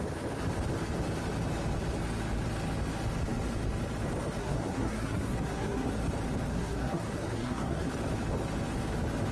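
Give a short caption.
Thai longtail boat's engine running steadily under way: a loud, even drone that holds the same pitch throughout.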